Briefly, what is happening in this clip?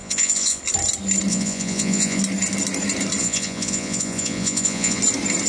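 Centre lathe machining the weld off a steel hydraulic cylinder barrel, with metal chips tinkling.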